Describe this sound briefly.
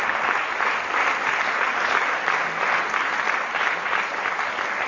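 Audience applauding.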